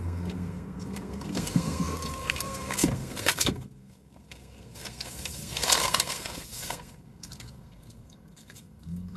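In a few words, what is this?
food wrappers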